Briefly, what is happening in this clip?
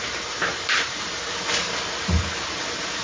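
A red plastic colander knocking lightly against the rim of a wok several times as shredded cabbage and bean sprouts are shaken out of it.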